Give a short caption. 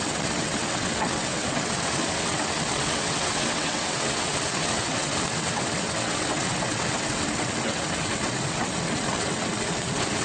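Heavy diesel engine running steadily, with fresh concrete pouring down a chute into a grated hopper.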